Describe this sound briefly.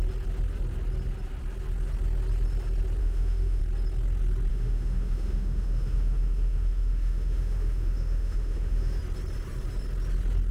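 A river passenger boat's engine running steadily: a deep, continuous rumble with a steady hum over it.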